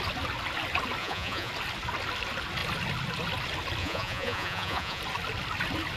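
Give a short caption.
Creek water running and trickling steadily over rocks.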